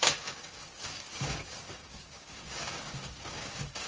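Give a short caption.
Plastic packaging bag crinkling and rustling as a garment is pulled out of it.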